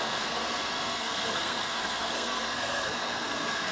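Steady hiss of steam from the Flying Scotsman, an LNER Class A3 Pacific steam locomotive, standing with steam escaping at its front end.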